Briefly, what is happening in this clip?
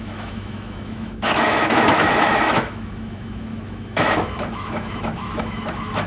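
HP Envy Pro 6455 inkjet all-in-one printer running a colour copy job, its document feeder pulling the original through while the copy prints, with a steady motor hum under a busy mechanical clatter.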